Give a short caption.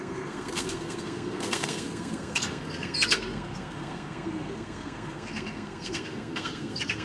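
Birds in a dense conifer hedge.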